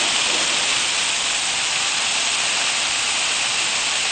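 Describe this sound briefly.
Water spraying hard from a garden-hose nozzle fitted with a pressure gauge, played against a building wall and window in a water test for leaks.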